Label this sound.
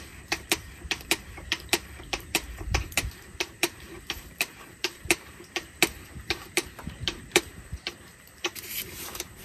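hand pump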